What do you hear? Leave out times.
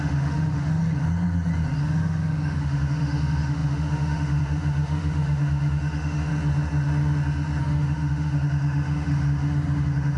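Multirotor drone's brushless motors and propellers heard from the camera on its frame: a steady hum of several tones that shifts slightly in pitch a few times as the motor speeds change.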